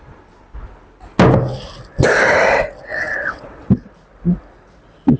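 A loud thump on the table about a second in, then a harsh gasping, coughing outburst and a few short grunts, a man's reaction to a glass of neat vodka drunk straight down.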